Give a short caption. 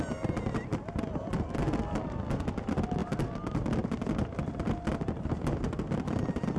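Aerial fireworks display: a dense, continuous run of bangs and crackling shell bursts.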